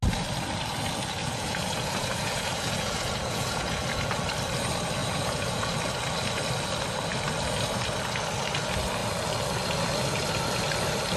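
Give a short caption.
Oil sizzling steadily as breaded fish fillets fry in a cast iron skillet on a camp stove.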